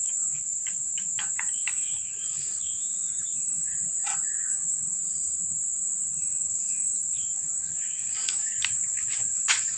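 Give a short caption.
Insects trilling in a steady high-pitched drone.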